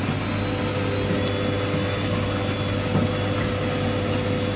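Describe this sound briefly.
Hoover front-loading washing machine running through its cotton 90 cycle.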